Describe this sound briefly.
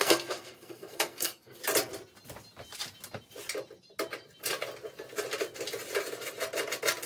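Irregular clicks, taps and metallic knocks from tools and sheet-metal parts being worked while the back panel of a microwave is taken off.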